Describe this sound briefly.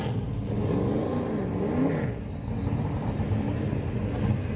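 Several historic racing-car engines running together, idling rough and loud.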